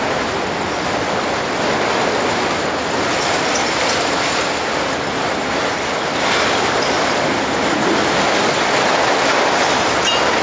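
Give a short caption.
CSX freight train of enclosed autorack cars rolling past: a steady rumble and clatter of steel wheels on the rails.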